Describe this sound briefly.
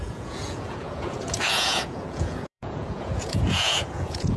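Two tabby kittens hissing in three short, sharp bursts.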